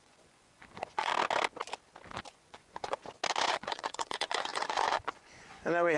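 A wooden hive roof scraping and sliding on a wooden workbench as it is handled and lifted: one short rough scrape about a second in, then a longer run of scrapes from about three to five seconds in.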